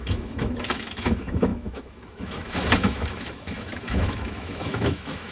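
Handling noise around a compact refrigerator: scattered light knocks, scrapes and rustles as it is steadied and moved about. The loudest is a sharp scrape or rustle about two and a half seconds in.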